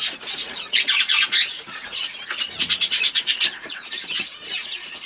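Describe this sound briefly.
A brood of Pekin bantam chicks peeping continuously, many short falling cheeps overlapping, with sharp clicks and rustles from their feet and beaks scratching and pecking at chick crumb in a feed tray.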